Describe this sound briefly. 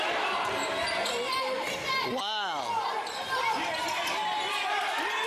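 Basketball bouncing on a hardwood gym court during play, under the steady din of spectators calling out.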